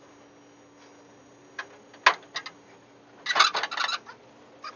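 Scattered metallic clicks and clinks of bolts and washers being handled and fitted at a pickup's rear fender. A sharp click comes a little past two seconds in, and a quick run of rattling clicks follows about a second later.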